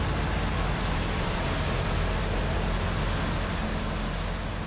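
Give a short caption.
Claas 990 self-propelled forage harvester running steadily under load as it chops corn and blows silage into a truck, a deep engine drone under a broad rushing noise.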